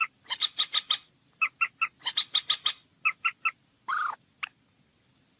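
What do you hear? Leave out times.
Moorhen calls: short clucking notes repeated in quick groups, broken by a few longer calls, going on almost without pause.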